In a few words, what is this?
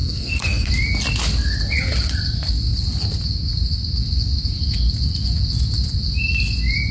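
bird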